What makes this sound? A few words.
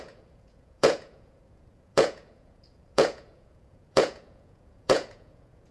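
airsoft pistol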